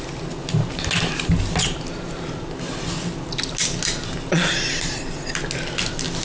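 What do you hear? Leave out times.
Close-miked chewing mixed with the sharp snaps and crackles of cooked lobster tail shell being broken and peeled apart by hand, about half a dozen short cracks scattered through.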